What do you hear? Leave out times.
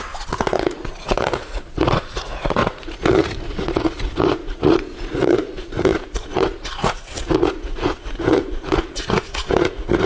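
Crunching of ice.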